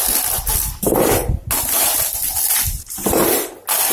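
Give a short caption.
Ice cubes rattling and crunching as a plastic cup is scooped into a bag of ice and poured into the ice compartment of a mini ice-storage air conditioner.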